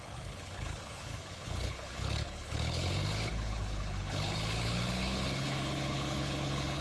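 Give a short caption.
Diesel tractor engine running rough and uneven.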